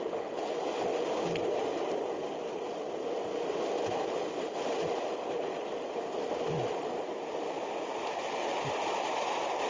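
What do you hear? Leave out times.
Whitewater rapids rushing steadily around a kayak, heard through a helmet camera's microphone and played back at double speed, with scattered short knocks and splashes.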